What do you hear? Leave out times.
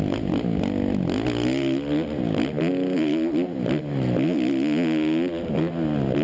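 Suzuki RM-Z450 four-stroke single-cylinder motocross engine at racing pace, heard from the rider's helmet, its revs climbing and dropping over and over as it accelerates out of turns, shifts and backs off into corners.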